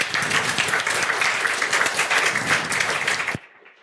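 Audience applauding, a dense patter of many hands clapping that cuts off abruptly about three and a half seconds in.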